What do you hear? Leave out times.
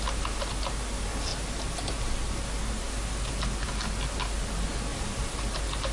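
Computer keyboard being typed on as a password is entered, in irregular runs of sharp key clicks over a steady low hum.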